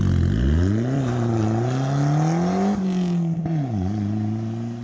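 Ford Escort rally car's engine accelerating hard away out of a hairpin. The revs climb steeply, drop briefly at each of three upshifts, then hold steady and fade as the car draws away.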